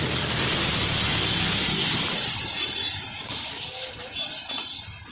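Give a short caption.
A motorcycle engine passing close by on the street.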